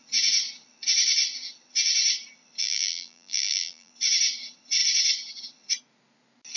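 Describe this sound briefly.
Katydid stridulating.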